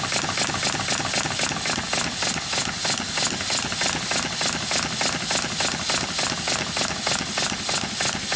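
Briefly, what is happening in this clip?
Homemade double oscillating-cylinder model steam engine running on compressed air.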